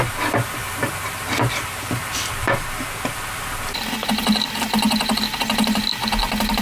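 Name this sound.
chisel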